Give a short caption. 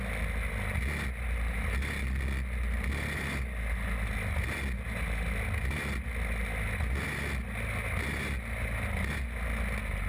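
Champ kart's small engine running loud at racing speed, heard from on board the kart.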